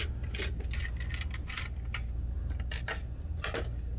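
Small metallic clicks and taps as a screwdriver turns out the screws of a perforated sheet-metal hard drive enclosure and the enclosure is handled; the clicks come irregularly, about a dozen of them.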